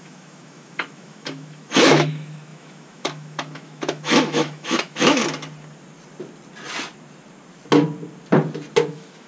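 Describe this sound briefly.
Scattered metal knocks, clunks and scraping as a piston is worked out of a cylinder bore in a bare 6.4 Hemi engine block.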